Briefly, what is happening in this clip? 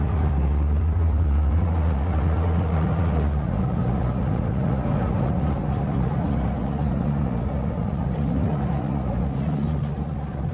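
Scania L94UB city bus heard from inside the cabin: its rear-mounted 9-litre inline-six turbo diesel drones steadily as the bus drives, through a ZF five-speed automatic gearbox.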